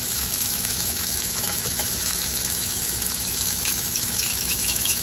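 Onions and green bell pepper sizzling steadily in avocado oil in a stainless steel skillet, with a few light scrapes of a metal fork against the pan near the end.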